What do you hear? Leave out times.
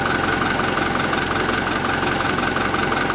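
Tractor diesel engine idling steadily at low revs.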